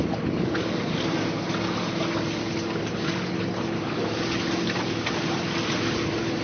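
A boat's engine running steadily, a faint low hum, with light wind noise on the microphone.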